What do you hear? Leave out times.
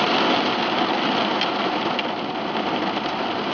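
Steady rain falling on the car's roof and windows, heard from inside the cabin, with a few sharper ticks.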